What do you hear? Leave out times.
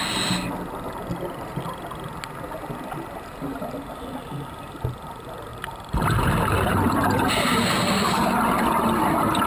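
Scuba diver breathing through a regulator, heard through a GoPro's underwater housing.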